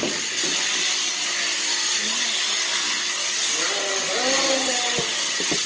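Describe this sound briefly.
Sheep bleating on and off.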